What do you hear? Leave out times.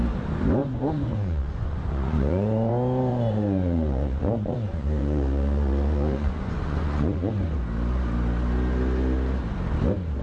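Kawasaki Z900's inline-four engine, with a newly fitted aftermarket exhaust, idling and revving up and down in slow traffic. The revs rise and fall several times.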